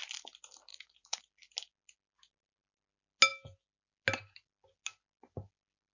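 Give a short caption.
Clear plastic piping bag crinkling and squelching as it is squeezed and emptied into a bowl of slime.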